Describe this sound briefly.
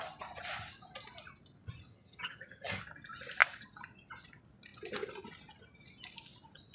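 House crows pecking at food in a plastic bowl and on concrete: many quick, irregular taps and clicks, with bird chirps mixed in.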